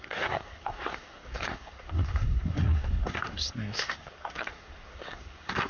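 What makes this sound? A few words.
footsteps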